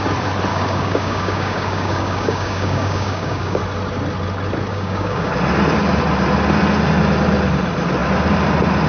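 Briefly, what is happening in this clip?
Diesel pickup truck driving slowly on a rough gravel and snow track.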